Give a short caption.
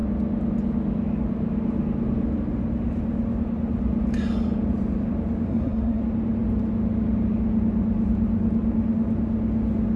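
Steady engine and road noise inside a moving pickup truck's cab, with a constant low drone.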